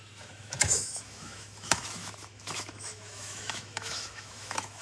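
Light clicks and knocks, roughly one a second, with a sharper double knock near the end, over faint hiss: handling noise as the disc player and camera are handled.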